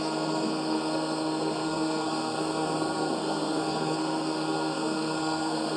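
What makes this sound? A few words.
blower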